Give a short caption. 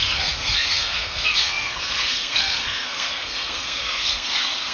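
A huge flock of rose-ringed parakeets calling all at once: a dense, unbroken din of shrill squawks, with a low rumble underneath.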